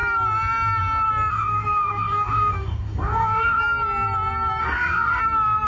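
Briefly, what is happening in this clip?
Domestic cat yowling in a face-off with another cat.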